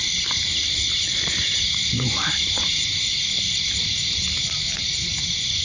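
Night chorus of insects such as crickets in a rice field: a steady, high, pulsing trill. A short low call comes about two seconds in, and a single sharp click near the end.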